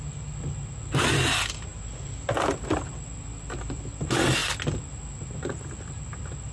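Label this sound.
cordless drill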